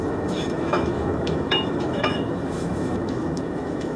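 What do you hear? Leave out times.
A few light metallic clinks, two of them ringing briefly, as a metal sleeve is handled on a KC-135R's greased wheel axle, over a steady background hum.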